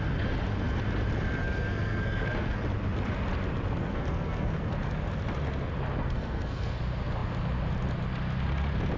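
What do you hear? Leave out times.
Motorcycle riding in traffic, recorded by a camera mounted on the bike: a steady low engine hum under a constant rush of wind and road noise.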